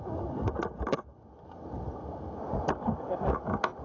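Whitewater rushing steadily around a paddled raft, with sharp splashes and knocks as the crew's paddles dig into the water, several in a row around a second in and again about three to four seconds in.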